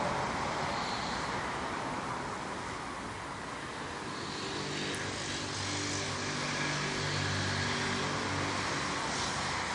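Steady outdoor background noise, with the low hum of a distant engine coming in about halfway through and fading near the end.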